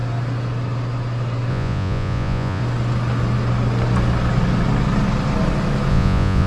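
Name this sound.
engine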